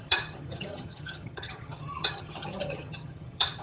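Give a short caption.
Metal spoon stirring a thick spice paste in a ceramic plate, scraping softly and clinking against the plate.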